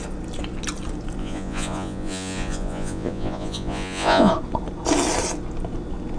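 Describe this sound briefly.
Close-up chewing of noodle soup with chicken, with many small wet mouth clicks.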